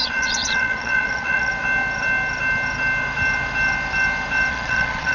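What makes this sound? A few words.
train horn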